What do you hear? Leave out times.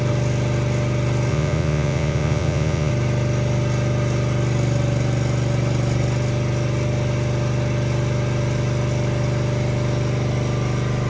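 Engine of a mobile calf milk feeder running steadily, a constant low hum.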